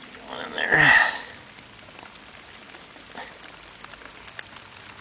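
Light rain falling steadily, an even hiss, with one brief loud burst of noise about a second in.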